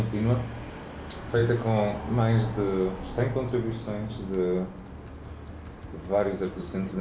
Lisboa, RadiaLX radio festival - broadcast started
radialx broadcast has just started both as an internet stream and on FM radio
Lisbon, Portugal